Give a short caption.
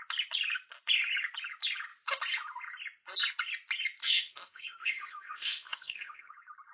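Budgerigars chattering: a running soft warble broken by frequent short, sharp chirps and squawks.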